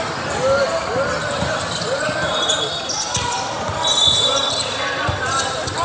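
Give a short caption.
Basketball game on a hardwood gym court: the ball bouncing, sneakers giving short high squeaks, and players and spectators calling out, all echoing in a large hall.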